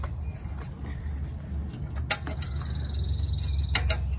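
A small clip on a car's front-end steel bracket being handled and pushed into place: a sharp click about halfway through and a couple of lighter clicks near the end, over a steady low rumble. A high buzzing trill sounds for about a second after the first click.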